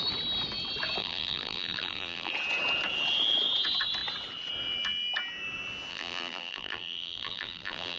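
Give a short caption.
Fishing reel being cranked while playing a hooked chub, giving a high whine that wavers in pitch with the winding speed.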